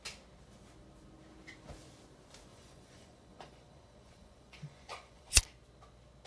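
Small objects handled at a desk: scattered light knocks and clicks over a quiet room, with one sharp click about five seconds in.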